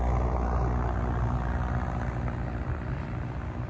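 Small propeller airplane flying very low past, its engine drone fading steadily as it moves away.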